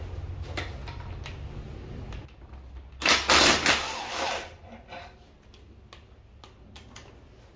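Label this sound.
impact wrench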